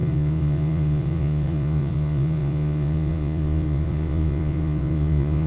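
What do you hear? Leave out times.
Steady cabin noise of a Boeing 737-800 taxiing after landing: its CFM56 engines at idle and the air rush, a constant low hum with a fainter steady tone above it.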